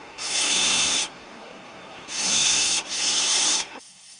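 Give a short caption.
A drill press boring through a steel bar.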